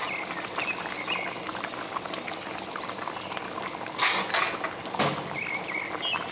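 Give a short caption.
Tomato-based okra stew bubbling and simmering in a pan, a steady bubbling hiss with small crackles, broken by a few sharp knocks.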